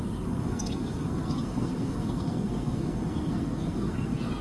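Waterfront ambience: a steady low rumble with short, high bird calls scattered through it.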